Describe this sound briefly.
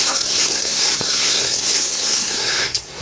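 Road bicycle rolling uphill on asphalt: a steady hiss of tyres and drivetrain, with the bike rattling.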